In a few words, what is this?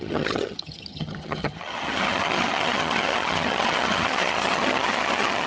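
water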